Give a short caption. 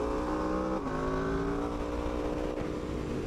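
Aprilia RSV4 Factory's V4 engine, fitted with a Yoshimura exhaust, heard from the rider's seat. Its revs climb and drop again and again through the gears as the bike accelerates and slows along the road.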